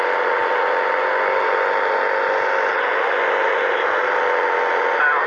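CB radio speaker hissing with steady static on the open channel, with faint, steady whistling tones beneath the hiss.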